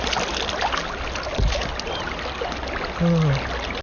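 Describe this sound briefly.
Shallow river water running and trickling over a stony bed.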